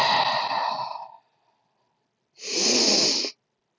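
A person's deep, audible breathing close to the microphone: one long breath lasting over a second, then a shorter breath near the end. It is slow, deliberate yoga breathing in child's pose.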